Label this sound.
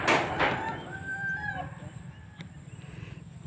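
rooster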